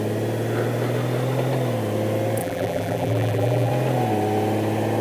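2019 Honda Gold Wing's flat-six engine accelerating away from a stop, its hum edging up in pitch and then stepping down three times, about two seconds apart, as the dual-clutch transmission shifts up.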